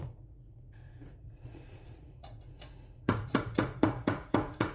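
An egg tapped rapidly against the rim of a stainless steel mixing bowl to crack it: about seven sharp clicks in under two seconds, starting about three seconds in. A single softer knock comes just before.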